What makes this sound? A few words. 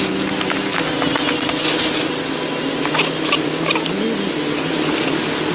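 metal gate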